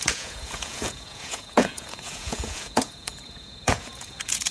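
Small hatchet chopping a log of firewood: four sharp strikes of the blade into the wood, about a second apart, with a few lighter knocks between them.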